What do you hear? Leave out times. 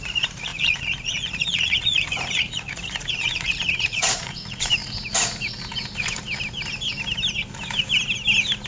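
A crowd of baby chickens peeping nonstop, many short high chirps overlapping, while they peck at feed.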